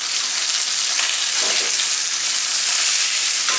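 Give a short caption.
Torpedo scad shallow-frying in hot oil in a nonstick pan, with a steady sizzle.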